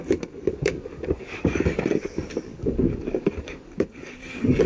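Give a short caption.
Irregular knocks, clunks and clicks of gear being handled aboard a small fishing boat, some sharp and close, with a few busier clattering spells.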